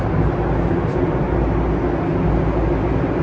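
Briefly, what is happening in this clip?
Passenger train running: a steady rumble with a low hum.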